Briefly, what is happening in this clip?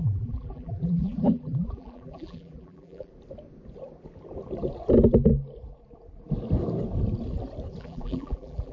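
Shallow seawater heard underwater: a muffled, low rumbling and sloshing that swells and ebbs in uneven surges as the water moves over the sandy bottom.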